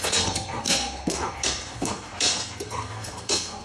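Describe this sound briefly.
Two dogs, a small white terrier and a large yellow dog, play-fighting.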